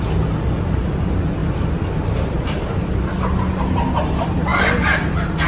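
Caged live chickens clucking, the calls coming more often from about halfway through, over a steady low hum.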